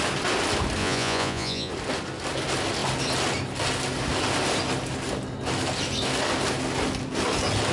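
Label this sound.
bird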